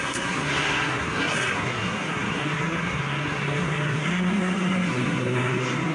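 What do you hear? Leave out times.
Background road traffic.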